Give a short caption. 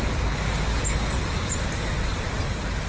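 Outdoor background: a steady low rumble, with a few faint, high bird chirps now and then.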